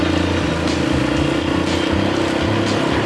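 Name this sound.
motorcycle engine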